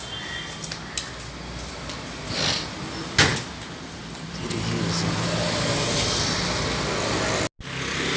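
Street traffic: motor vehicles running past, with a sharp knock a little before the middle. The engine noise grows louder from about four and a half seconds in, then cuts off abruptly near the end.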